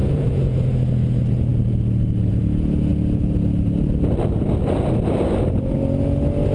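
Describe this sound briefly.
Aprilia Caponord's V-twin engine being ridden hard on track.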